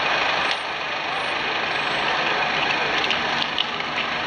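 Busy city street traffic: a steady hiss of passing and idling vehicles, with a sharp click under a second in and a few more short clicks in the second half.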